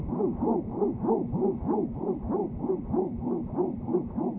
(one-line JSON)
{"title": "wind wave UNO city, Vienna", "date": "2011-08-07 16:45:00", "description": "elastic wind wave recorded with a contact mic. thanks Milos!", "latitude": "48.23", "longitude": "16.41", "altitude": "174", "timezone": "Europe/Vienna"}